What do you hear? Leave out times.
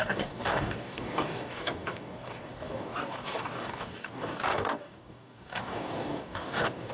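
Plastic grille of a 2011 Chevy Silverado being pushed and worked onto its mounting tabs: scattered knocks and clicks of plastic on plastic as the tabs snap into place.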